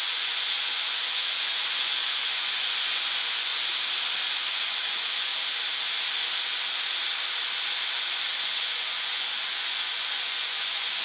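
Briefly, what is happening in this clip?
Two steam generator irons, a new Tefal Express Anti Calc and an older model, blasting steam from their soleplates at the same time.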